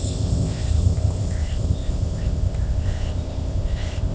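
Outdoor ambience: a low steady rumble with faint short bird chirps repeating every second or so over a steady high insect drone.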